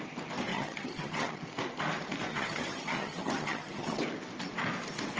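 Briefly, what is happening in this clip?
Hoofbeats of a Quarter Horse gelding moving under a rider over dirt arena footing.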